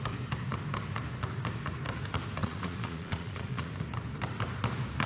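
Two basketballs dribbled low and fast on a hardwood gym floor, a steady run of sharp bounces several times a second.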